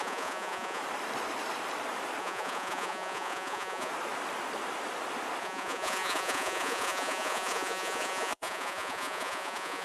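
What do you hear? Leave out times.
Shallow river rushing steadily over rocks.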